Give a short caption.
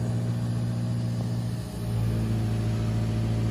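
Engine of construction machinery running steadily.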